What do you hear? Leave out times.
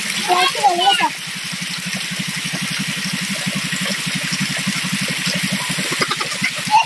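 Heavy rain falling steadily and splashing on a wet, puddled concrete yard, with a steady low hum underneath.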